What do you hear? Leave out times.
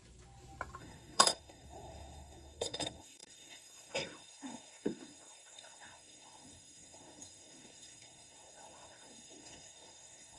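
Chickens and a turkey clucking softly.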